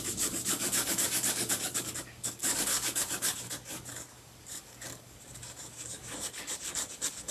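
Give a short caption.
Felt-tip marker scribbling on paper in quick back-and-forth coloring strokes, faint.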